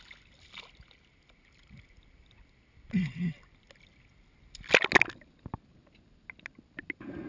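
Water sloshing and splashing around a GoPro in its dive housing at the surface, with a short low sound about three seconds in and a loud burst of splashing about four and a half seconds in as the freediver ducks under; near the end the sound turns muffled and underwater.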